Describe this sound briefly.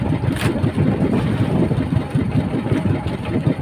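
Outrigger boat's engine running steadily at idle.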